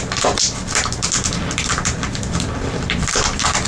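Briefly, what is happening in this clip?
Crinkly plastic snack bag being handled and tugged at while someone struggles to tear it open: irregular crackles and clicks.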